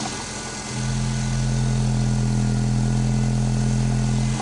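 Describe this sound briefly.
A 2006 Honda Civic's 1.8-litre four-cylinder engine running steadily with the oil filler cap being taken off.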